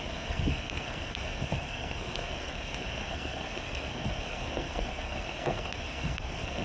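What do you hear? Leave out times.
Steady hiss of rain and river current with scattered sharp ticks.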